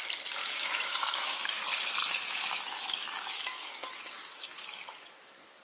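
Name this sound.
pouring liquid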